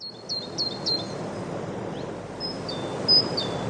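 Birds chirping over a steady outdoor background rush that fades in just after the start: a run of four quick chirps in the first second, then a few spaced calls that drop in pitch.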